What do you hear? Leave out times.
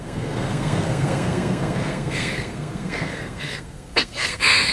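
A girl's gasps and strained breaths, a series of short breathy sounds with a few louder ones, amid scattered short noises.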